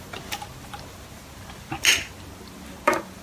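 Paper and notebook being handled: a few short, sharp clicks and rustles, the loudest about one and a half seconds in and a smaller one about a second later.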